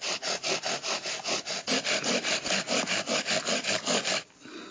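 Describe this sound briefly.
Bow drill friction fire-making: a wooden spindle driven back and forth in a fire board with fast, even, rhythmic grinding strokes.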